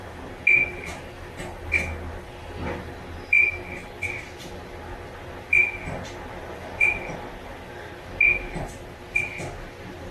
Sound effects > Objects / House appliances
The sound of a damaged fluorescent capacitor trying to turn on the light.